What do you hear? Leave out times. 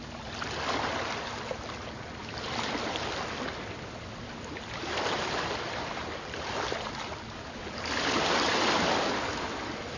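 Small river waves washing up on a sandy beach.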